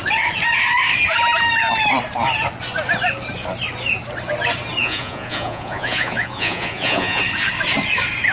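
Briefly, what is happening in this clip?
Farmyard poultry calling: Embden geese and chickens.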